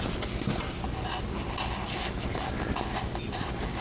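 Hobby knife cutting a slit through foamcore board: faint, irregular scratching with a few small clicks.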